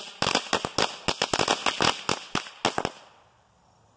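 A 40-count pack of Lady Fingers firecrackers going off: a quick, uneven run of sharp bangs lasting about three seconds, which then stops.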